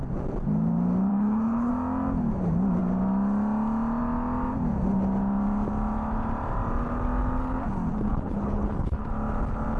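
1999 Honda Valkyrie F6C's flat-six engine accelerating hard through the gears. Its pitch rises, drops at quick upshifts about two, four and a half and seven and a half seconds in, then settles into a steady cruise.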